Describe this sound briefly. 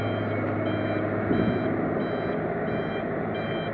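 Hydraulic crawler excavator's diesel engine running steadily as it swings a loaded bucket.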